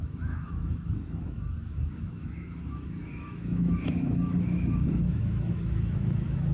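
Low rumble of a motor vehicle's engine, growing louder about three and a half seconds in, with a single sharp click just after.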